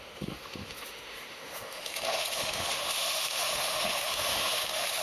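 Homemade drift trike rolling and sliding down a tarmac path, its hard rear wheels scraping the surface: a steady rushing hiss that comes in about one and a half seconds in and stays loud.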